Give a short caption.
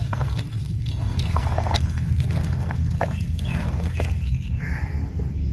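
Hands squelching and kneading chicken pieces through thick, wet gram-flour batter in a steel bowl, with irregular sticky slaps and squishes.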